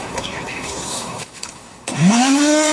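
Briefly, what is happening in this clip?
Birds chirping outdoors with a few small handling clicks.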